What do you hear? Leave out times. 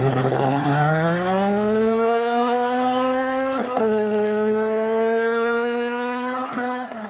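Rally cars at full throttle on a gravel forest stage, first a Mitsubishi Lancer Evolution IX. Each engine's pitch climbs and drops back at every upshift as the car accelerates through the gears.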